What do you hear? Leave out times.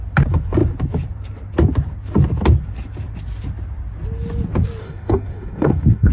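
Plastic air filter housing and its pleated paper filter element being handled: a series of sharp plastic clacks and knocks as the lid is lifted off and the element is pulled out, over a low steady rumble.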